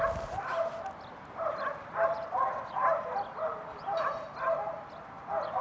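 Dogs yapping and barking over and over, a steady run of short high yips a few times a second at more than one pitch.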